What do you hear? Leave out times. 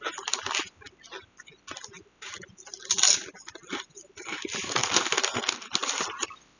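Crunchy chewing of Lay's potato chips, with the foil chip bag crinkling as it is handled.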